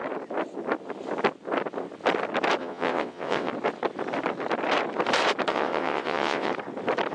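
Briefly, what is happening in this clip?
Wind buffeting the camera microphone: a steady, loud rushing with brief irregular dips.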